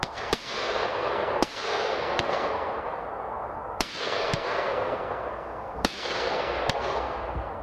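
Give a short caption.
Magnum 'Rain of Fire' 20-shot firework cake firing one shot after another.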